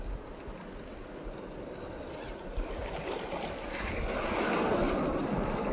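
Shallow stream water running. About four seconds in, a 1/10-scale RC crawler truck drops off the rock into the water and splashes through it, and the splashing grows louder. A few sharp clicks come just before, as the truck's tyres and chassis work down the rock.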